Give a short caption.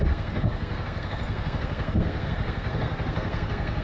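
Motorcycle engine running at steady low revs.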